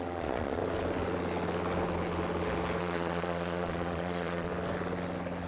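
Helicopter flying, a steady rotor and engine sound that grows louder over the first second, then holds.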